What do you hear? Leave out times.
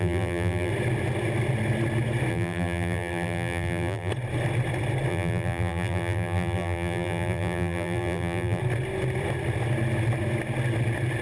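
Legends race car's four-cylinder Yamaha motorcycle engine running hard at racing speed, heard from inside the cockpit. The sound is loud and steady, with only small rises and falls in pitch as the car goes around the dirt oval.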